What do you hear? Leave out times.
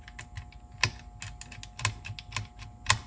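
Small, irregular metal clicks and taps of a screwdriver and screws as a cassette deck's head assembly is screwed back into place.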